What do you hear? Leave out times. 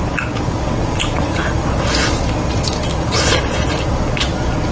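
A person chewing food close to the microphone, with many short sharp crunching clicks scattered through it. The food is a crunchy, crisp mouthful.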